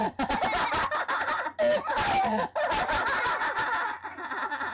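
People laughing hard in loud, high-pitched cackling bursts, broken by a few short pauses for breath.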